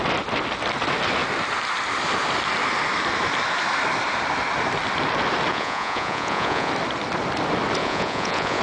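Wind buffeting the microphone: a loud, steady rush of noise with gusty crackle, mixed with rain.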